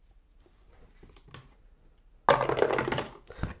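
Two six-sided dice rolled into a dice tray: about two and a half seconds in they rattle for about a second, then settle with a few clicks. Faint handling noise comes before.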